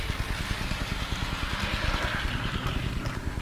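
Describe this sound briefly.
Model train running on the layout's track.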